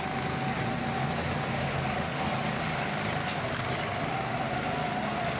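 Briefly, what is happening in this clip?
Several go-kart engines running steadily as a line of karts drives down a ramp and passes close by.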